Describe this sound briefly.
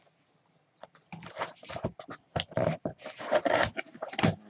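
Product packaging being opened and handled by hand: plastic wrap crinkling.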